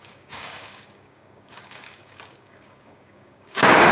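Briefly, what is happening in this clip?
Foil letter balloons bursting under a stamping foot: four loud, sharp bangs spread through the stretch, with smaller crackles and rustles of the foil in between.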